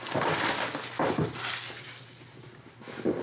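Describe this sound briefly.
Plastic shrink-wrap being torn and crinkled off a sealed cardboard box of trading cards.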